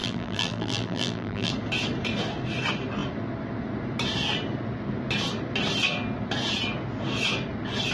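Metal wok spatula scraping across the inside of a wok as the finished fried rice vermicelli is scooped out onto a plate. It starts as a quick run of short rasping scrapes, several a second, then turns to fewer, longer scrapes from about four seconds in.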